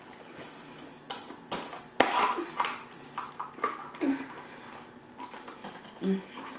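A plastic straw and its wrapper handled and pushed through the lid of a plastic drink cup, making a series of sharp clicks and rustles, the loudest a little over one and a half seconds in. A few short murmurs from the eater come in between.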